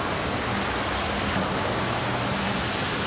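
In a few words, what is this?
outdoor ambience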